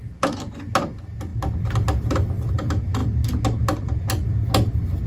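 Screwdriver undoing the small thumb screws on an iMac G3's video cable connector: a string of small, irregular clicks and ticks of metal on metal and plastic as the screws turn and the connector is handled.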